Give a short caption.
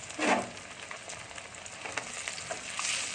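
Sago pearls (sabudana) sizzling and crackling as they fry in hot oil in a steel strainer basket, stirred with metal forks.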